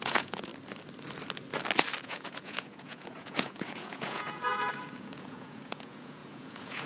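Handling noise from a phone being moved: irregular crinkling and rustling with sharp clicks. A brief pitched squeak comes about four seconds in.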